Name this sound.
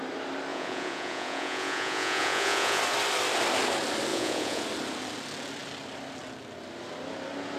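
race cars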